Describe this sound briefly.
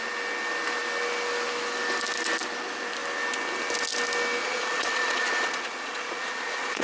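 Small clicks and rattles of homemade airgun slugs being handled in a plastic cup and pushed into the rotary magazine of a Hatsan BT65 air rifle.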